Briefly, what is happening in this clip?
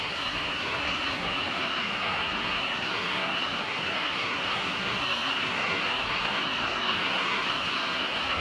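Heavy rain falling on a metal roof, heard from inside the building as a loud, steady noise.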